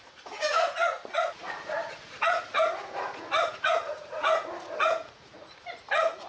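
Rottweiler barking over and over in short, excited barks, a dozen or more in quick runs of two to four with brief pauses.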